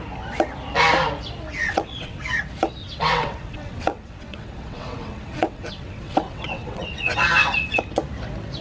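Cleaver chopping through a vegetable onto a thick wooden chopping board: sharp single knocks at an uneven pace, about one a second. Chickens cluck loudly several times in between.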